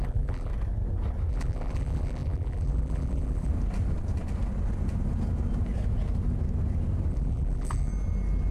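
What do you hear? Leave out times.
ADL Enviro 400 double-decker bus heard from inside while under way: a loud, steady low engine and road rumble, the engine note shifting up and down as it drives.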